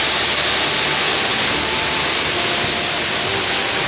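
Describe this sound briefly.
Waterfall pouring down a rock face into its plunge pool: a steady rushing hiss of falling water. The fall is running light, with low flow for want of rain.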